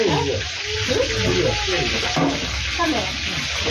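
Food sizzling in hot cooking oil, a steady hiss, with a single knock about two and a half seconds in.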